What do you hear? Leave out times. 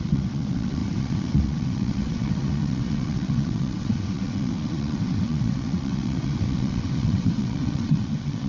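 Fast river current rushing and churning around a wooden obstacle in the stream, a steady noise, with wind buffeting the microphone low down.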